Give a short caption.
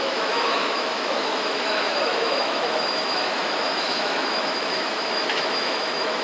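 Steady underground-station background noise: an even mechanical rush with a thin, high, steady whine over it.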